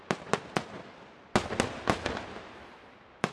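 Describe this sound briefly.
Aerial fireworks display.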